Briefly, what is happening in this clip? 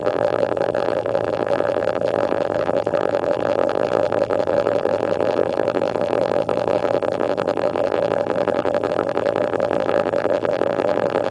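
Tanico TYK-20 tabletop vegetable slicer running with no load: its electric motor and spinning cutting disc give a loud, steady low hum with a higher whine above it.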